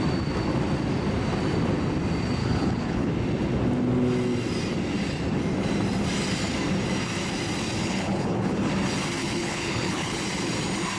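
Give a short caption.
A long Norfolk Southern freight train's cars rolling slowly past on curved track, steel wheels squealing against the rails with high, steady tones over the rumble and clatter of the cars.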